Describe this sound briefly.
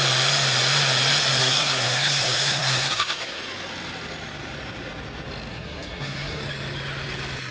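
Pulling tractors' turbocharged diesel engines running flat out under load as they drag the weight sled.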